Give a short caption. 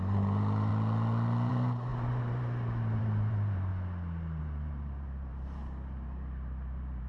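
MG ZR 2.0-litre L-series turbodiesel heard at the tailpipe through a decat pipe and Scorpion exhaust while driving.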